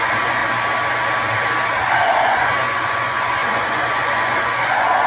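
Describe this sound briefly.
Handheld hair dryer switched on.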